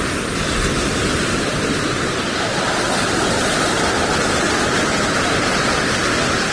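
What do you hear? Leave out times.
Sea surf breaking and washing up on the shore, a steady rushing that swells a little now and then, with some wind on the microphone.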